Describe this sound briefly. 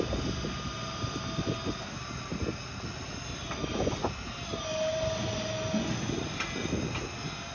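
Engine of a shed mover running as it pushes a portable building.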